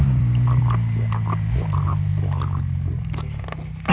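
A motorcycle engine running at a steady low pitch, fading gradually over the few seconds, with a few light clicks and knocks of things being handled.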